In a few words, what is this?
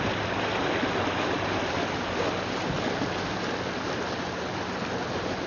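running water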